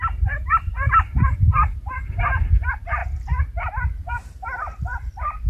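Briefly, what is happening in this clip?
Hunting hounds giving tongue on a hare's scent.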